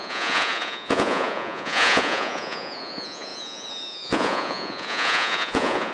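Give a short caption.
Aerial fireworks going off in quick succession.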